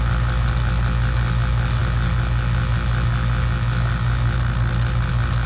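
KitchenAid KDTM354DSS4 dishwasher running a rinse cycle, opened up from below: a steady motor hum with the even rush of circulating water.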